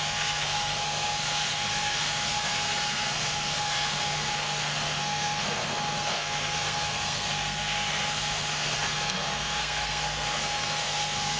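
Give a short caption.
Sawmill machinery running: a MEM log carriage with independent headblocks working at the headrig saw, giving a constant low hum and a steady high whine.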